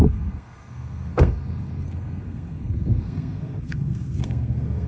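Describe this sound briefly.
Handling and knocking about inside a car.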